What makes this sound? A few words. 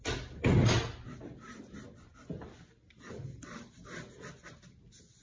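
thump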